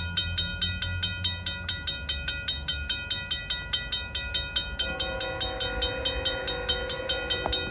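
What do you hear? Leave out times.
A Griswold/RACO mechanical crossing bell strikes rapidly and evenly throughout. Under it.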